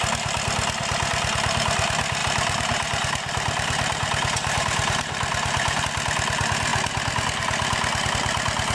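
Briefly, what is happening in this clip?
Single-cylinder diesel engine of a walk-behind hand tractor running steadily under load as it pulls a plough through wet paddy mud, with a fast, even chugging beat.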